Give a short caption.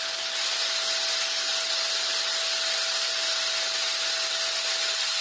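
An electric power tool's motor spins up to full speed at once and runs steadily at one high pitch.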